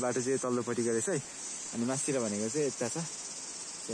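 A steady, high-pitched drone of insects in the surrounding vegetation runs throughout. A man's voice comes in two short, louder phrases over it, in the first second and again near the middle.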